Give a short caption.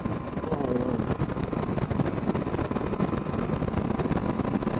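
Motorcycle engine running steadily at road speed, heard from the rider's position with wind rushing over the microphone.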